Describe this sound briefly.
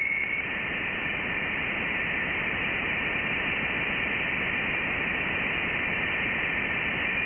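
Voyager 1 plasma wave instrument data played as sound.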